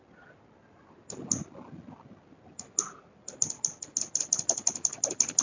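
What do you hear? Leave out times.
Clicking and typing on a computer.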